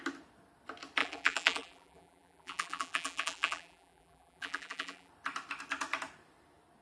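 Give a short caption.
Keychron C1 tenkeyless mechanical keyboard with brown switches and ABS keycaps being typed on in short bursts of rapid keystrokes separated by brief pauses.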